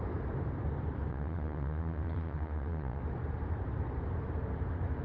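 Steady low rumble of outdoor background noise with no distinct bangs or shots.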